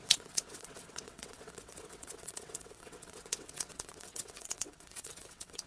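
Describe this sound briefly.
Spatula folding whipped sponge-cake batter in a bowl: faint, irregular wet clicks and pats.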